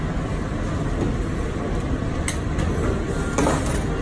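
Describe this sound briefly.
Butcher's knife and beef cuts knocking on a butcher's counter: about seven sharp knocks at irregular intervals, over steady background noise.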